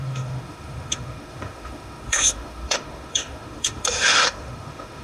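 A utensil knocking and scraping against a cooking pot as pasta is scraped out into a plastic bowl: four or five sharp clicks, then a short scrape about four seconds in. A low steady hum stops about half a second in.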